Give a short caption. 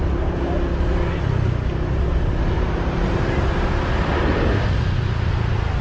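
Steady low rumble of a motorbike riding through street traffic, with other vehicles and scooters passing.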